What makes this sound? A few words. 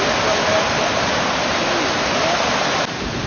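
water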